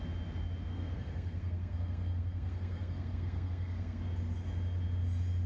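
Canadian Pacific freight train rolling past: a steady low rumble of the wagons on the track, with a thin steady high-pitched whine over it.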